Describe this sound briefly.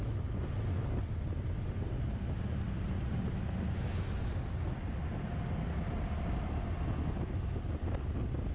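Motorcycle riding on the road: steady wind rushing over the helmet-mounted microphone with the engine's low hum underneath.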